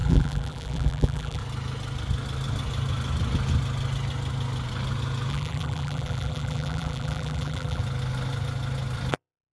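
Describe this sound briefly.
A 1990–91 Honda CRX engine idling steadily.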